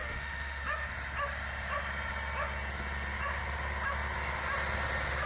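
Tractor engine running steadily, with a dog yipping in short, repeated barks about twice a second over it.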